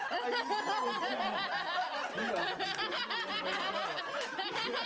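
A small group laughing and exclaiming excitedly over one another, their voices overlapping without a break, with some hand clapping.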